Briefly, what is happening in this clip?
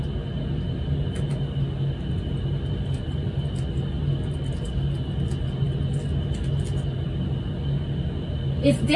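Steady low room hum with a thin high whine above it and a few faint ticks.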